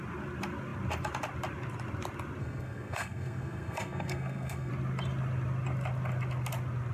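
Hard plastic pieces of a toy track clicking and knocking as they are handled and fitted together, with two sharper snaps about three and three and a half seconds in. A low steady hum starts soon after the second snap.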